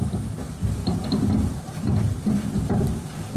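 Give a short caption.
A screwdriver turning a screw down on the gas valve coil bracket of a gas dryer, with faint irregular clicks and scrapes of metal.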